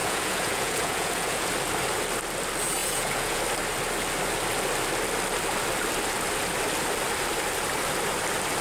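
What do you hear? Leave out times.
Shallow river water rushing steadily over rocks and riffles.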